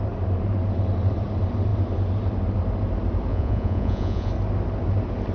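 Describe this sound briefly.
ADH11 diesel railcar running, heard from on board.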